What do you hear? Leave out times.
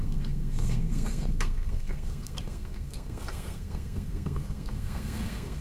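Close-miked chewing of a crunchy chocolate-and-almond-coated ice cream bar.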